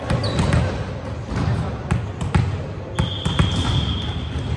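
A ball bouncing on a hardwood gym floor, a string of irregular thuds echoing in a large hall. Voices murmur in the background. A thin, high, steady squeak runs for about two seconds midway.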